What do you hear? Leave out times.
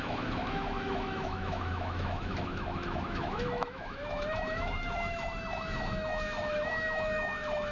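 Fire engine sirens heard from inside the cab while responding.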